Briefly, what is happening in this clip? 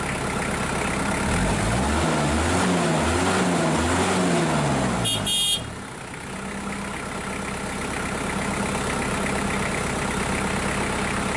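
Kubota L4740 tractor's diesel engine running under way, its revs rising and falling several times as it is driven.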